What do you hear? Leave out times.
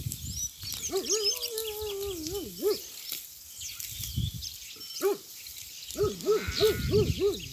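Sheep bleating.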